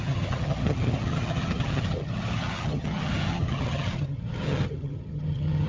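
Nissan GQ Patrol's turbocharged TB42 straight-six engine revving up and down as the truck ploughs through a mud bog. It runs rough and misfires from too much water in the cylinders. Bursts of mud and water spray come off the spinning tyres.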